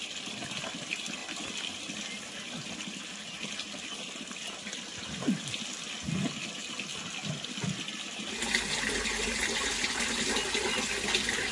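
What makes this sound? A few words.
water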